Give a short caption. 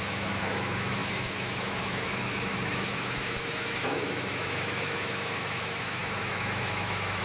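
LD washing plant running: electric motors driving belts and a screw conveyor give a loud, steady machine drone with a low hum.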